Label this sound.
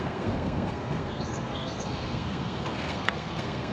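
ambient noise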